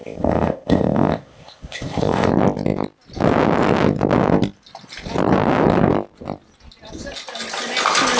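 A woman's voice amplified through a microphone and loudspeaker, loud, in phrases of a second or so with short pauses between them.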